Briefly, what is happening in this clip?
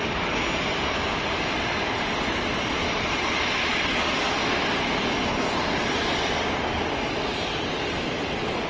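Boeing 737 Classic freighter's CFM56 turbofan engines running at low taxi thrust as the jet taxis: a steady jet rush with a thin high whine.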